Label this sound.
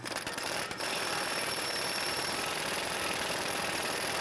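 impact wrench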